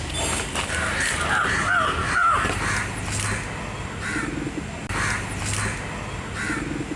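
Crows cawing several times, mostly in the first few seconds, faint behind outdoor background noise.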